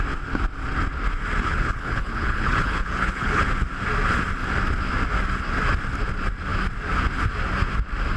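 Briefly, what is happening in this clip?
Jet ski engine running under way, with a steady rush of noise.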